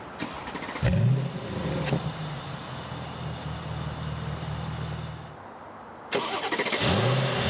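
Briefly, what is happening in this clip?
Mercedes-Benz SLK55 AMG's 5.5-litre V8 starting with a quick flare of revs and settling into an idle.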